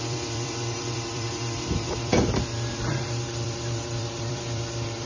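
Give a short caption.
Steady electrical mains hum with a buzzy edge of even overtones.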